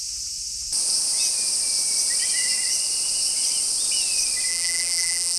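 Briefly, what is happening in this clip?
Steady, high-pitched chorus of summer insects.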